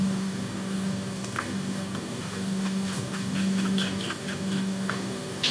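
Small light clicks and ticks of a precision screwdriver and tiny screws being driven into a tablet's internal metal plate, a run of them starting about one and a half seconds in, the loudest near the end. A low steady hum runs underneath.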